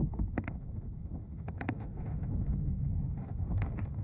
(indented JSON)
{
  "title": "stump tree, Vyzuonos, Lithuania",
  "date": "2019-09-23 17:20:00",
  "description": "dead tree listening with contact mics",
  "latitude": "55.58",
  "longitude": "25.47",
  "altitude": "111",
  "timezone": "Europe/Vilnius"
}